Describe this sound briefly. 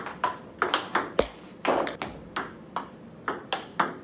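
Table tennis multi-ball drill: balls fed one after another, ticking on the table top and cracking off the rubber of the bats in a quick, uneven run of clicks, with the occasional stray ball bouncing on the floor.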